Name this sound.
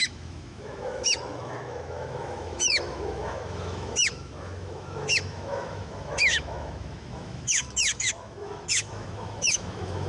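cowbird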